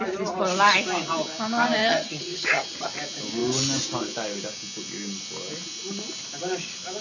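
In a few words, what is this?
tattoo machine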